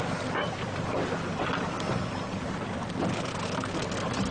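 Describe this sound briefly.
A boat's motor running at a steady low speed, a low even hum, with wind and water noise over it. Sharp knocks come now and then.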